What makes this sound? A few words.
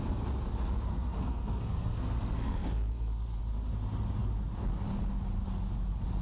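engine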